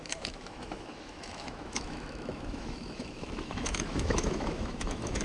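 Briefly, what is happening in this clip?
Mountain bike descending a dusty dirt singletrack: knobbly downhill tyres rolling over dirt and roots, with the chain and frame rattling over the bumps and wind on the camera microphone.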